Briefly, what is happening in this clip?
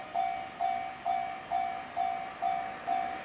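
A long Japanese freight train passing a level crossing at speed.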